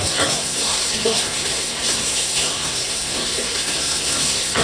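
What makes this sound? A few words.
water tap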